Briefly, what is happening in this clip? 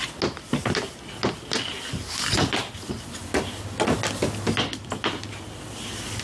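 Ball hockey shooting: sticks clacking against balls and a plastic shooting surface, with balls knocking off goalie pads and the net.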